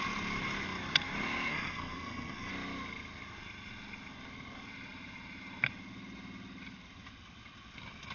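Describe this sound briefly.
ATV engine running under way, revving up and easing off several times, with a few sharp knocks as the machine jolts over rough ground.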